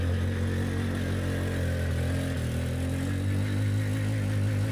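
Alpha RX 11 motorcycle's small single-cylinder four-stroke engine held at high revs for a burnout, rear wheel spinning. The engine note stays steady, rising slightly about two seconds in.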